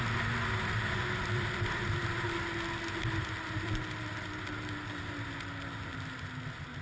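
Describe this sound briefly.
Snowmobile engine under way.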